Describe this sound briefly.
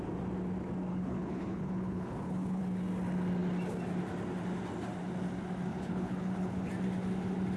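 Road traffic with a steady low engine hum from vehicles on the street, mixed with people's voices.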